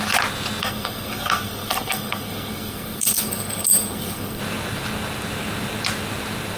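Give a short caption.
Phillips screwdriver unscrewing a laptop's hard-drive mounting screws: a run of small, sharp, irregular clicks and ticks as the bit works in the screw heads.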